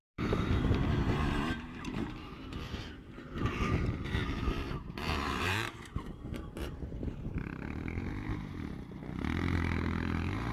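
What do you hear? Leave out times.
Motorcycle engine revving hard, its pitch climbing and dropping again several times as the throttle is worked, over a constant low rumble.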